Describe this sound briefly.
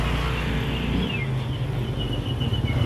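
Outdoor street noise with a motor vehicle engine running nearby.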